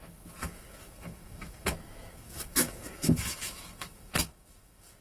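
Small metal wrenches knocking and clunking against a plastic tub of rust-remover solution as they are forced in. Several knocks lead to one sharp, loud crack near the end, which the owner fears has cracked the tub.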